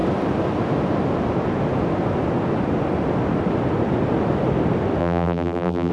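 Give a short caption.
Atlantic Ocean surf: waves breaking and washing onto the beach in a steady rushing, swelling gently as the bigger waves come in.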